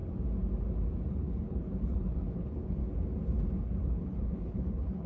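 Steady deep engine rumble and air noise of an airliner heard inside the passenger cabin, with a faint steady hum over it.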